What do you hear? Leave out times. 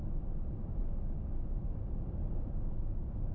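Steady road and engine noise heard inside a car's cabin while driving at highway speed, with a couple of faint brief swells.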